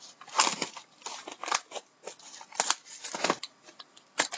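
Sealed trading-card hobby box being torn open and handled: irregular short rustles and crackles of wrapping and cardboard, with a few sharp clicks.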